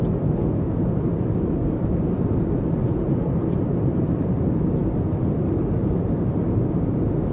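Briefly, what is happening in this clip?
Steady cabin noise of an airliner in flight.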